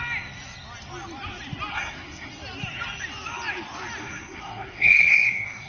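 Rugby players and touchline spectators shouting over a ruck, then a single short, shrill blast of the referee's whistle about five seconds in, stopping play.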